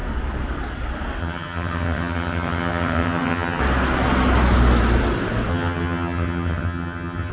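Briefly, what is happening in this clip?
City street traffic.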